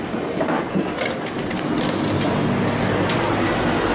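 Scattered light clicks and rustles of a handheld camera being moved, over a steady faint background hiss that sets in about halfway through.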